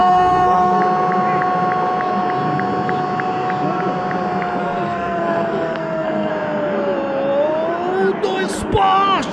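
A football commentator's long drawn-out goal cry: one held note lasting about seven or eight seconds that sinks slowly in pitch near its end. Short shouted words follow about eight and a half seconds in.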